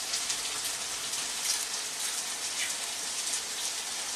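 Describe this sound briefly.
A steady rain-like hiss with scattered faint crackles and ticks.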